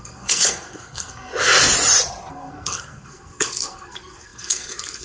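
Close, wet mouth sounds of someone eating and licking his fingers: chewing and sharp lip smacks, loudest about half a second in, with a short hiss about one and a half seconds in.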